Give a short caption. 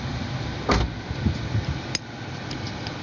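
Steady car-cabin noise from the car's engine and road.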